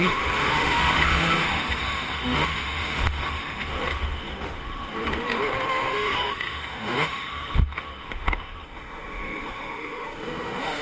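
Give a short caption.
KTM 125 two-stroke motocross bike's engine revving up and dropping back again and again as the rider shifts through the gears, with wind noise on the on-bike camera.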